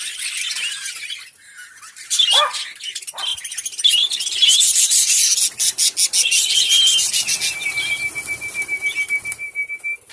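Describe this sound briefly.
A flock of budgerigars chirping and chattering in dense, loud stretches with brief lulls.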